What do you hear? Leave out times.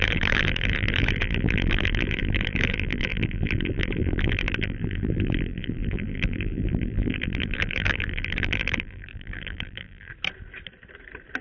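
Mountain bike ridden over a rough dirt track, heard through its mounted camera: a constant dense rattle and knocking of the bike and camera mount over the bumps, with wind rumble on the microphone.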